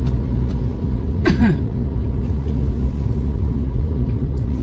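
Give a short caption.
Car driving, heard from inside the cabin: steady engine and tyre rumble.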